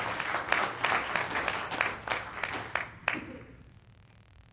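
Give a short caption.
Audience applause.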